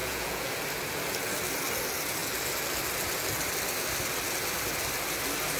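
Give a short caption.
Heavy rain falling on flooded ground and puddled water: a steady, dense hiss.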